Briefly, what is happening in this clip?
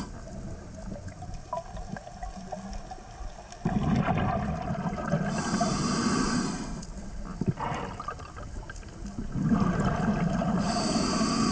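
Scuba diver breathing through a regulator underwater.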